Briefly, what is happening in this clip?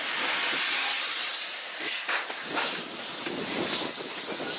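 Steam locomotive, the railroad's Chinese-built JS-class 2-8-2, passing directly below.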